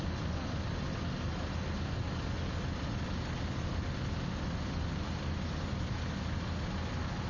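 Diesel farm tractor engines running steadily as the tractors drive past, a constant low engine hum under a broad wash of noise.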